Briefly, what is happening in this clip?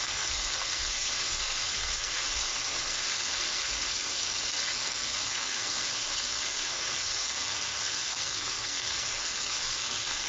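Chicken pieces deep-frying in a pan of hot oil, a steady, even sizzling.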